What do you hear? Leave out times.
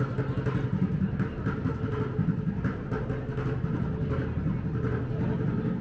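Steady, loud drone of motor traffic and engines running underneath, a dense city street din with no clear single event.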